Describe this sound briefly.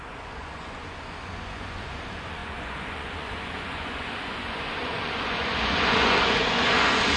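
Twin-engine jet airliner passing low overhead: the jet engine noise grows gradually.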